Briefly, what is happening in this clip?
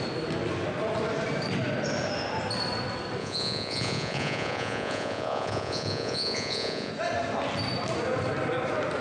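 Futsal play on a wooden sports-hall court: sneakers squeaking in short high chirps, the ball being kicked and bouncing with sharp knocks, and players calling out, all echoing in the large hall.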